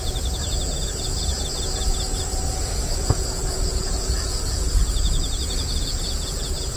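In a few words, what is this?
insects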